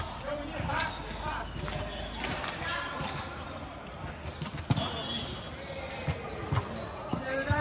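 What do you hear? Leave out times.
Basketball game in a gym: a ball bouncing on the court with repeated knocks, mixed with indistinct players' shouts and calls echoing in a large hall.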